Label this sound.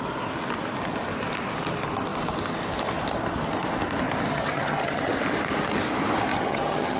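model train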